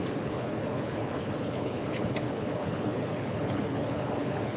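Steady, even rushing background noise with a few faint clicks, two of them close together about two seconds in.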